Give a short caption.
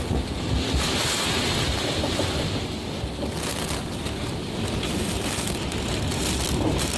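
Typhoon wind gusting with heavy rain, the gusts buffeting the microphone.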